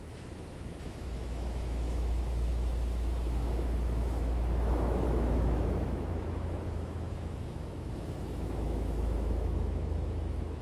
大鳥村, Dawu Township - Sound of the waves
In the beach, Sound of the waves, The weather is very hot
Zoom H2n MS +XY